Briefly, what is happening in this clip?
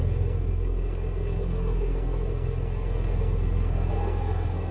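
A loud, steady low rumble with a deep hum.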